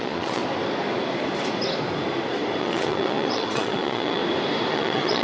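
CFM56-3 turbofans of a Boeing 737-300 freighter at takeoff thrust as it lifts off and climbs, a steady roar that grows slightly louder. A thin, high, steady whine comes in about two seconds in.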